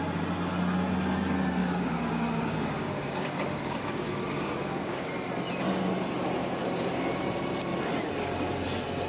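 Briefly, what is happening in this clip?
Mitsubishi Fighter truck's diesel engine running, heard from inside the cab.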